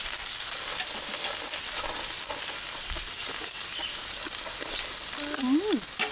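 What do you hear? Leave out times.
Beef sizzling steadily on a metal dome grill pan over a portable gas stove, with scattered light clicks of chopsticks and bowls and a few brief murmurs.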